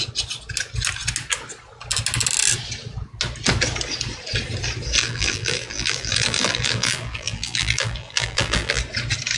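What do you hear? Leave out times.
Irregular small clicks and taps of a precision screwdriver working the laptop's metal hinge screws and of small hardware being handled.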